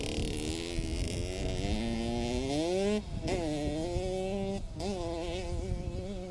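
Dirt bike engine revving as it is ridden across a grass field. The pitch climbs and falls through the gears, cuts out briefly about three seconds in, then revs up and down again and settles into a steadier note near the end.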